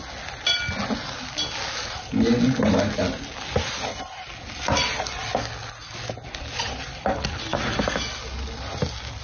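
A spatula stirring and folding thick, sticky dough in a nonstick frying pan: soft scraping and squishing, with a few sharp knocks of the spatula against the pan, the loudest about halfway through and again a little later.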